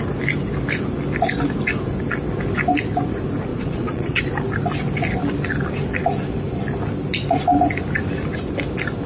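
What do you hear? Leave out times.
A person chewing rice and curry eaten by hand, close to the microphone.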